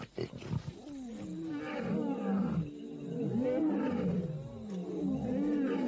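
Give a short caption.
Male lion roaring.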